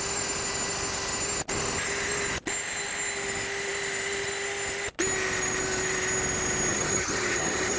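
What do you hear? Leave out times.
Drill spinning a wire wheel brush against a steel wheel hub, scrubbing pitting and rust off the rotor mounting face. A steady motor whine with the hiss of the wire bristles, broken by a few very short gaps.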